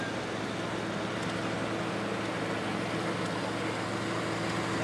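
Allis-Chalmers Model G's small four-cylinder engine running steadily as the tractor drives slowly, growing slightly louder in the second half.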